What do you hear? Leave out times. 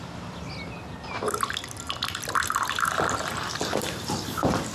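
China and glassware clinking and tapping as breakfast is served, with small liquid sounds.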